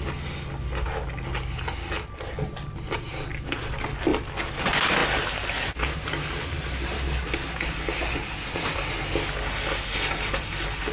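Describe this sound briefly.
Close-miked mouth sounds of a person chewing a mouthful of char siu pork bao.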